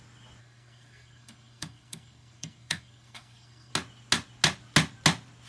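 Hammer driving a staple through welded wire mesh into a wooden frame. About a second in come a few light taps to start it, then several hard blows about three a second.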